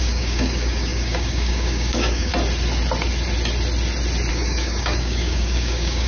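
A few sharp, light clicks of metal kitchen tongs against a nonstick frying pan as pieces of chicken are turned, over the faint steady hiss of the chicken frying.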